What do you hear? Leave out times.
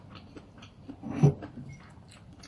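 Close-miked chewing and crunching of crispy glass noodles (funchoza) with chicken and vegetables.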